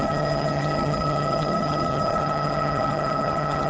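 Steady whine of a news helicopter's cabin heard through the crew intercom: several steady high tones over a low hum, unchanging.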